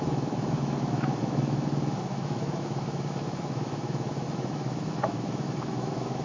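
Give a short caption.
A motor engine running steadily with a low, even drone.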